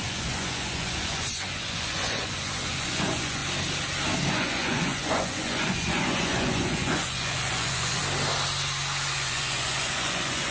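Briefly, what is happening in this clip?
High-pressure wand at a self-serve car wash spraying water, a continuous hiss with a steady low hum beneath it.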